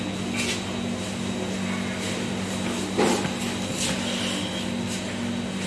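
Steady low electrical hum of a kitchen appliance, with a few light knocks and clatters from kitchen handling, the clearest about three seconds in.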